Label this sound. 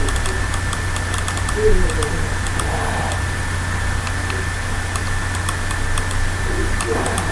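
computer mouse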